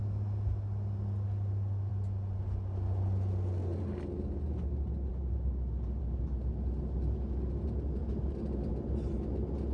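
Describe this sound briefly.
Cabin noise of a Bombardier Dash 8 Q400 on the ground after landing: the Pratt & Whitney PW150A turboprops and propellers give a loud, steady low drone with rumble.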